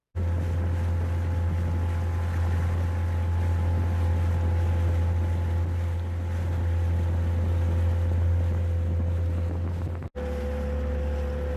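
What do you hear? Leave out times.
Outboard motor of a small speedboat running steadily, with water and wind noise on the microphone.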